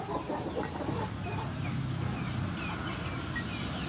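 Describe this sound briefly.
Chickens clucking.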